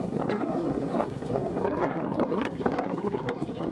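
Wind buffeting the camera microphone: an uneven, gusty rushing noise.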